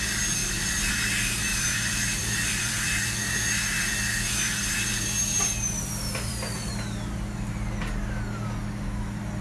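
Dental drill handpiece whining at a steady high pitch, then let off about six seconds in and spinning down, its pitch falling as it slows.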